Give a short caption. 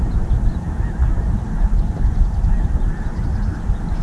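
Wind rumbling on the microphone: a fluctuating low rumble, with faint calls in the background.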